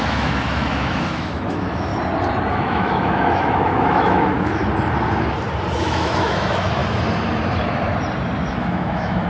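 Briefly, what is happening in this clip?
Steady rumble of vehicle traffic that swells and fades as vehicles pass.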